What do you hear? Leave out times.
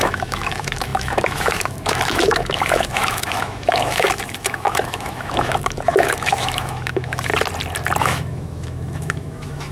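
Hands squeezing and swishing red dirt in a basin of thick muddy water.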